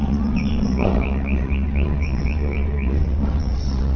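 A bird chirping in a quick even series of about a dozen short notes, about four a second, that stops about three seconds in. Under it are a faint high trill that comes and goes and a low steady outdoor rumble.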